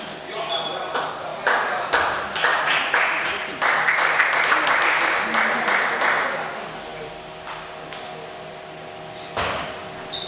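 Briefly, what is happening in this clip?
Table tennis ball clicking off the bats and the table in fast rallies, in a large hall. Between the rallies come two longer bursts of noise from the spectators, with voices.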